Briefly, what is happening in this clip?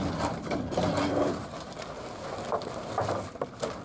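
Plastic carrier bag rustling and crinkling with irregular crackles as a hand rummages through it.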